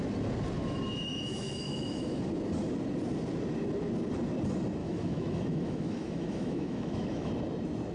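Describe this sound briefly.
A CP class 1400 diesel locomotive and its passenger coaches run past in a tunnel.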